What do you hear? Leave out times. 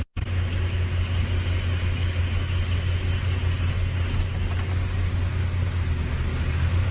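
Big rescue truck's engine running as it drives, heard from inside the cab as a loud, steady low drone whose pitch shifts up and down a few times with speed.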